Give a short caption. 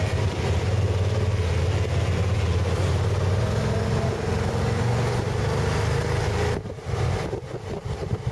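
Motorbike engine running at road speed with wind rushing over the microphone.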